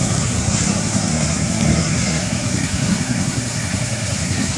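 Can-Am ATV engine running, revving up briefly about a second in and then settling back to a steady run.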